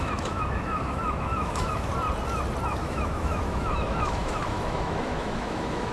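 A bird calling in a fast run of short, repeated notes, several a second, fading out about two-thirds of the way through, over a steady low rumble.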